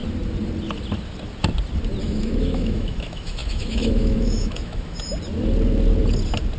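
Bow-mounted electric trolling motor humming in three short spurts, each rising and falling away, as it is bumped on and off to hold the boat along the bank.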